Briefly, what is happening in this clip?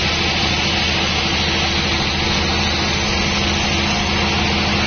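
Band sawmill running, its wide blade cutting lengthwise through a white teak log with a steady machine drone and a hiss of sawing.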